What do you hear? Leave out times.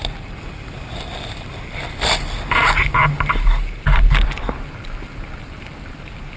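Underwater ambience picked up through a diving camera.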